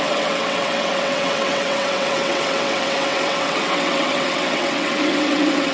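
Steady background hiss with a faint, even electrical hum: room tone, with no distinct event.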